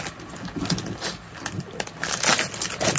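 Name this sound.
chip bag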